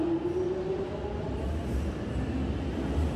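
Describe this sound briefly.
London Underground 1996 Tube Stock train pulling out of the platform: a rising electric whine as it starts off.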